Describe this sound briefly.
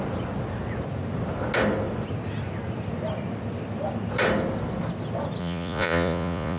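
Gas grill's igniter being pressed over and over.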